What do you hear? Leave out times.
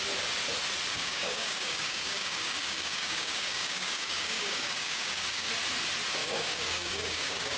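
Steady hiss of steam at a lavender steam-distillation still.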